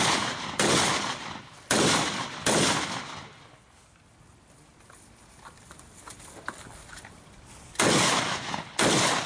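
Gunshots from a shoulder-fired long gun, each ringing out briefly. Four shots come about a second apart at the start, then there is a pause of about five seconds, and two more shots come near the end.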